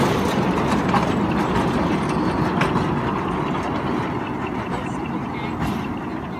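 Toy train running on its narrow track: a steady low rumble with a rattle of its carriages, easing off slightly near the end.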